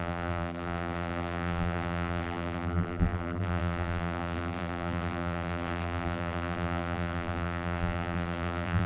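Wind buffeting the microphone outdoors: a steady rushing noise with low rumbling thumps every second or two, the strongest about two and a half seconds in.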